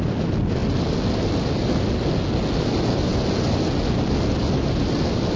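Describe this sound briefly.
Steady rushing wind buffeting the microphone of a camera mounted on a hang glider's wing in flight, the airflow of the glide itself.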